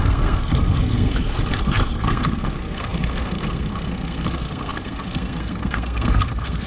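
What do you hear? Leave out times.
Electric mountain bike ridden over rough ground: steady tyre and wind rumble with scattered knocks and rattles from the bike over bumps.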